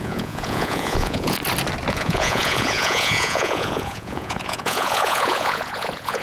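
Water splashing and sloshing beside a bass boat as a hooked bass thrashes at the surface during the fight, with a few sharp knocks and splashes standing out from the steady wash.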